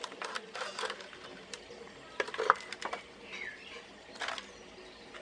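Small clicks, scrapes and soil crumbling as a squash seedling with a dense root ball is prised out of a plastic seed-tray cell with a wooden-handled tool, the sharpest click about two and a half seconds in.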